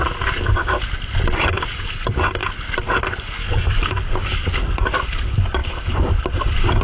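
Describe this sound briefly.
Shallow river water sloshing and splashing against a camera held at the water's surface, with a steady low rumble and many small irregular splashes.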